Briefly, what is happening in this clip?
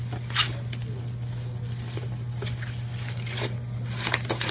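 Plastic packaging being handled: scattered crinkles and rustles.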